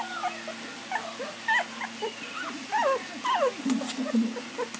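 Young puppies whimpering, many short squeaky cries that rise and fall in pitch, with a brief low growl near four seconds in.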